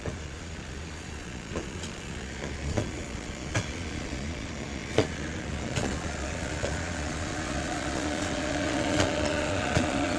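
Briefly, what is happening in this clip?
Electric multiple unit pulling away and gathering speed. The traction motors whine in several tones that rise in pitch, and the wheels clack over rail joints more and more often as the train grows louder.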